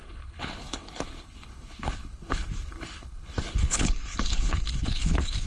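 Footsteps of one person walking over sand-covered paving and onto loose sand, a few steps a second, louder from about three and a half seconds in.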